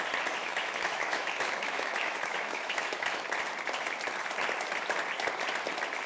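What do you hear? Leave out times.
Theatre audience applauding steadily, a dense patter of many hands clapping.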